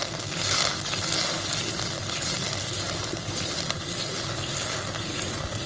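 Water, sugar and ghee sizzling in a steel pot over a wood fire, a steady hiss as the sugar syrup heats and starts to bubble.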